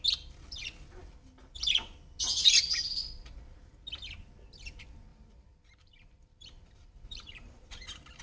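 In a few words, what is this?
budgerigar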